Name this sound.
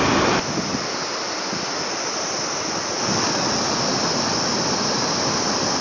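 waterfall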